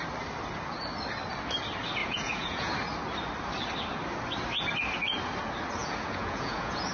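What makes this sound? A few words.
bird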